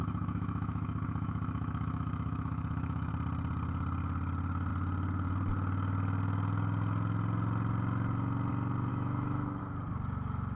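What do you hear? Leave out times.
Cruiser motorcycle's engine running steadily while riding.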